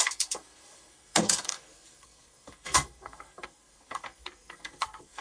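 Parts of a taken-apart Bosch circular saw being handled on a workbench: a short loud rasp at the start, a sharp knock just under one and a half seconds in and another just after three, then a run of lighter clicks and taps of plastic pieces.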